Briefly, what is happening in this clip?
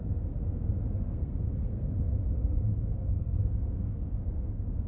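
Steady low road and engine rumble of a car driving at speed, heard from inside the car.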